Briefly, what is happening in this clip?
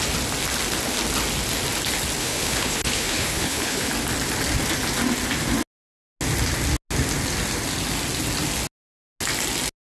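Monsoon rain pouring steadily, a dense, even hiss. The sound cuts out completely for a moment several times, dropouts in the live stream's audio.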